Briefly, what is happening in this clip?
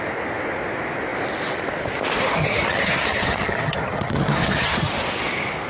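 Footsteps in snow, faint and irregular, with a louder low thump late on.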